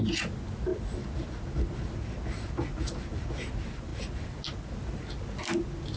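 A gift card and fingertips scraping and pressing along a crease in folded paper against a ruler edge, a faint rubbing with small ticks. A sharp knock just after the start and two shorter knocks near the end come from the tools being handled on the table.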